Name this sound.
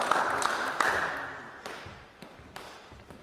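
table tennis ball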